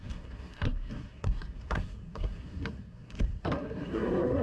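Several sharp knocks and thumps on a boat deck, as people move about and handle gear. A louder rushing, buzzing noise comes in for about the last second.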